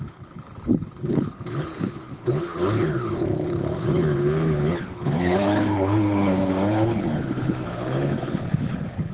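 Yamaha DT125's two-stroke single-cylinder engine revving up and down as the dirt bike pulls away and ploughs into deep water. Irregular blips at first, then a wavering, rising and falling engine note that dies away suddenly just before the end.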